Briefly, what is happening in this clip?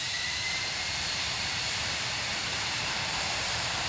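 Boeing 767's twin turbofan engines spooling up to takeoff thrust.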